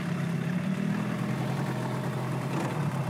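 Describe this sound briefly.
A 2006 Yamaha 15 hp twin-cylinder two-stroke outboard (15FMH) running steadily in a test tank.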